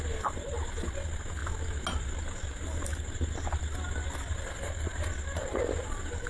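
Eating sounds: chewing and mouth noises, with a sharp clink of a metal spoon against a ceramic bowl about one and a half seconds in and a few lighter clicks, over a steady low hum.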